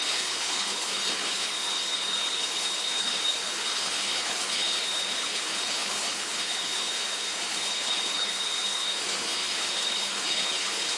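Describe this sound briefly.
Handheld dog grooming dryer blowing steadily through a German Shepherd puppy's coat: a constant rush of air with a thin high whine from the motor.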